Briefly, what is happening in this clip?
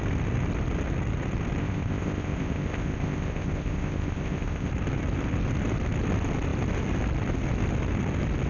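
Yamaha TDM850 parallel-twin engine running at a steady road speed, mixed with constant wind rush on the action camera's microphone, partly damped by fluff stuck over the mic.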